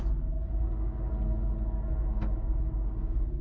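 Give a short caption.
A 5-ton electric forklift truck heard from its cab: a steady electric motor whine over a low rumble, with a few sharp clicks.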